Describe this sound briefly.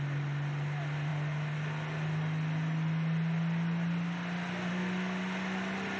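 Turbocharged diesel engine of a John Deere Light Limited Pro Stock pulling tractor running flat out under the load of the sled.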